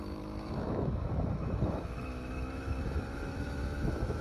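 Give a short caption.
80cc motorized bicycle engine revving up as the bike accelerates.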